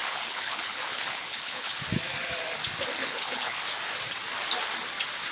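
Steady rain, an even hiss with scattered drops ticking, and one soft low thud about one and a half seconds in.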